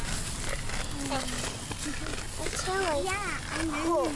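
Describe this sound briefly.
Young children's high-pitched babbling and squeals in short bursts.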